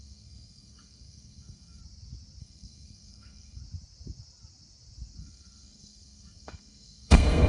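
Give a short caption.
Steady high-pitched outdoor insect chorus with faint, scattered short chirps and a low background rumble.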